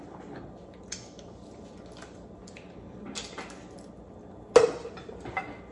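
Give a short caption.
Close-up eating sounds of boiled crawfish being peeled by hand: shells cracking and squishing, with wet sucking mouth sounds.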